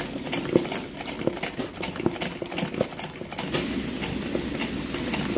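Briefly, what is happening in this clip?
Sewing machine running steadily while stitching freehand embroidery, its needle mechanism clicking in a quick, even rhythm over a low hum.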